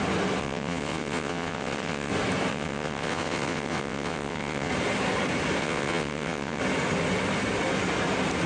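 Steady rushing noise of a large gas burner under a kadai of oil, with chopped okra deep-frying in it.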